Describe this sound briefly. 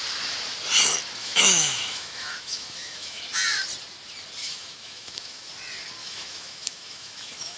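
Birds calling outdoors.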